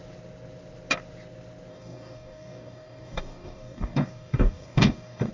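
A run of sharp knocks and clicks over a steady hum: two single knocks, then a quicker cluster in the second half, the loudest near the end.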